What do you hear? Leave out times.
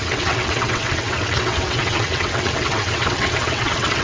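Chicken karaage pieces deep-frying in a shallow pan of hot oil: a steady sizzle with fine crackling.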